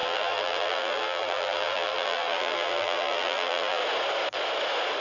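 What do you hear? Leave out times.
Midland weather radio's speaker giving out a steady hiss of static while tuned to a weak NOAA Weather Radio channel, with no clear voice coming through.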